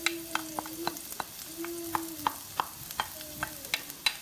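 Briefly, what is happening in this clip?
Stir-frying in a hot pan.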